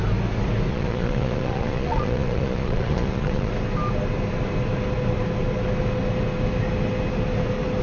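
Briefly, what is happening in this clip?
John Deere combine harvester running steadily while cutting soybeans, heard from inside the cab: a constant machine hum with a steady whine.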